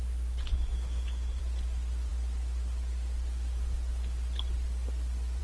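A few faint, scattered wet mouth clicks and smacks of someone licking and biting an ice cream cone, over a steady low hum.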